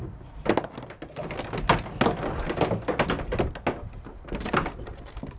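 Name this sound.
handling noise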